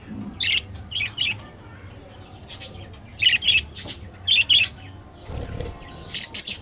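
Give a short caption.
Budgerigars chirping in short, irregular bursts of high chirps, one after another.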